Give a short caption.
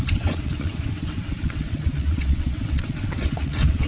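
Steady low rumble of wind buffeting the microphone.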